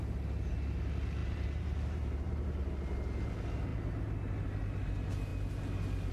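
Leopard 1 main battle tank driving, its V10 multi-fuel diesel engine giving a steady, heavy low rumble over the tracks, with a faint high whine above it.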